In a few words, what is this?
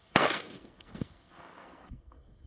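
explosion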